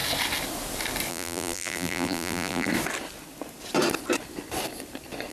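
A mouthful of sunflower seeds being chewed close to the microphone: scattered small crunches, with a couple of louder crunches about four seconds in.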